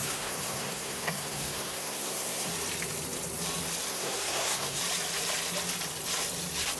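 Garden hose spraying a steady jet of water into a vehicle cab, splashing onto the seat and the wooden floor slats, with water running off; a continuous hiss.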